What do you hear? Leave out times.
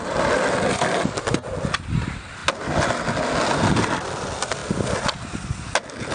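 Skateboard wheels rolling on rough concrete, broken by sharp clacks of the board popping and landing.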